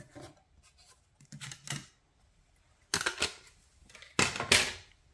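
Paper being handled at close range: four short rustling, scraping bursts, the loudest two in the second half.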